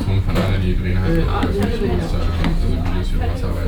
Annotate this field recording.
tiny sushi bar Musashi, ambience at lunch time, (PCM D50, OKM2 binaural)